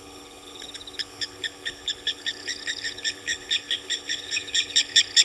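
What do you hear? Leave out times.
A night animal's call.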